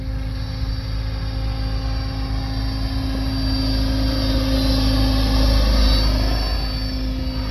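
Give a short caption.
Mikado Logo 800 Xxtreme electric RC helicopter in flight.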